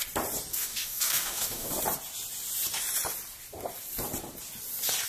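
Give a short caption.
Pages of a book being turned and handled: a series of irregular short paper swishes and rustles.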